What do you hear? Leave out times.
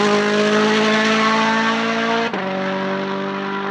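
A Rally1 rally car's turbocharged four-cylinder engine at high revs, holding a steady note as it pulls away.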